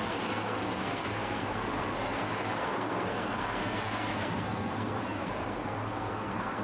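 Wind rushing over the microphone and road traffic noise, an even rushing haze with a steady low hum beneath it.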